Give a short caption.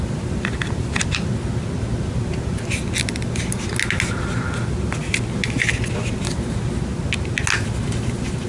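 Scattered small clicks and taps of the plastic case and parts of a Mobius dashcam being handled and fitted together by hand, a few of them much sharper than the rest, over a faint steady low hum.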